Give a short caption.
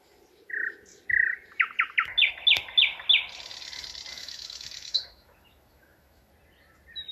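Nightingale singing in separate phrases of rapid repeated notes, fast trills and harsh rattles, with short pauses between them.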